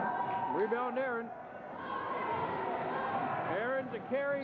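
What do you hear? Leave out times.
Basketball ball bouncing on a gym's wooden floor amid steady crowd chatter and shouting voices, echoing in the large gymnasium.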